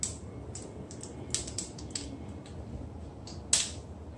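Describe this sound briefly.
Mustard seeds popping and spluttering in hot oil in a pan: scattered sharp pops at irregular intervals.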